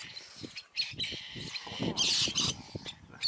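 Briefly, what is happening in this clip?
A bird chirping and squawking in quick bursts over crackling rustles; the sound breaks off abruptly and restarts a couple of times.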